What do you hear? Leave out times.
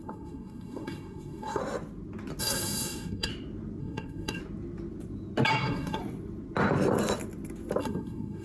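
Glass bottle of molten LB agar clinking and knocking as it is handled at the microwave and lifted out.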